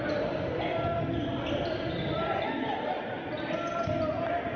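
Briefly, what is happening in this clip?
A basketball being dribbled on a hardwood gym floor during play, with a steady mix of players' and spectators' voices, echoing in a large gymnasium.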